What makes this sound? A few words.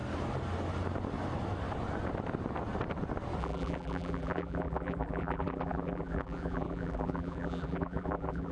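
siren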